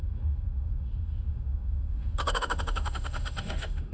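Steady low road and engine rumble heard inside a moving car's cabin. About two and a half seconds in, a loud pulsing tone with many overtones comes in for about a second and a half and cuts off sharply.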